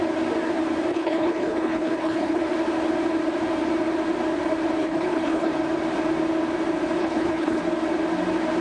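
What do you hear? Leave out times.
Steady drone of the MV Salish Eagle's onboard machinery: a constant hum with one strong mid-pitched tone and fainter overtones above it.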